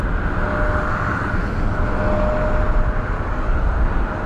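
A Boeing 787-9's Rolls-Royce Trent 1000 jet engines at climb power just after takeoff: a steady jet roar with a deep rumble and a faint humming tone that comes and goes.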